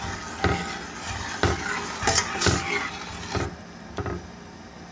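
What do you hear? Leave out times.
A metal spoon stirring pastry cream in a saucepan on the heat, knocking and scraping against the pot in quick irregular strokes.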